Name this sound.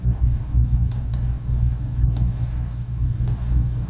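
computer mouse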